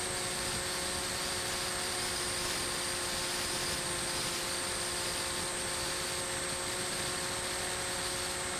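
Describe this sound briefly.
Bixler 2 RC plane's electric pusher motor and propeller running at a steady throttle in flight: an even whine of several held tones with a thin high tone above, over a dense rush of wind on the microphone.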